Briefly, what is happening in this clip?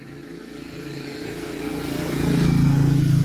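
Motor vehicles passing by, an engine hum that rises and fades.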